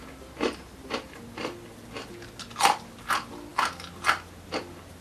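Mouth chewing hard kettle-cooked waffle potato chips, with sharp crunches at about two a second.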